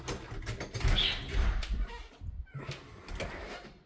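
An interior door to the garage being opened and walked through: scattered clicks and knocks, with a louder dull thump and rumble from about one to two seconds in, then quieter toward the end.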